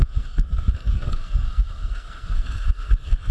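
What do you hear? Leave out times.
Skis hissing and scraping over packed snow, with wind buffeting a boot-mounted camera's microphone, on a steady downhill run.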